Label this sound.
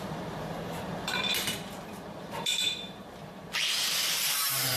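angle grinder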